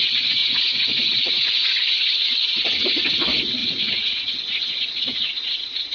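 Battered squid rings (calamares) deep-frying in hot oil in a pan: a steady sizzle with constant small crackles.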